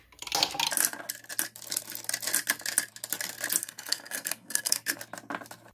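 Plastic lipstick tubes clicking and clattering against one another and against a clear acrylic organizer as they are packed tightly into its compartments, a rapid, irregular run of small clicks.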